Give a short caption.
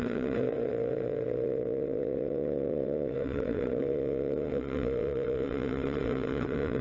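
Kawasaki Ninja ZX-10R SE's inline-four engine running under load. Its pitch dips and climbs several times, with short breaks between the climbs.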